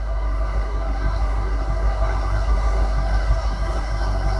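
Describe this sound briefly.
EMD SD90/43MAC diesel-electric locomotives approaching at the head of a freight train, with a steady low engine and wheel rumble that grows louder.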